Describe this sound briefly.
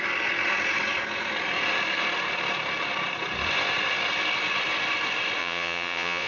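Suzuki DS80's single-cylinder two-stroke engine running with a growling sound from the crank, the sign of bad crankshaft bearings.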